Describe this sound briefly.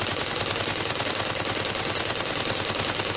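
An old Bosch machine running with a fast, even mechanical clatter over a steady electric-motor hum.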